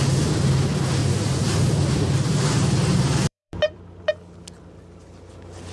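A fishing boat's engine running with wind noise on the microphone. After a brief cut, two short horn beeps about half a second apart, then a quieter, steady engine hum.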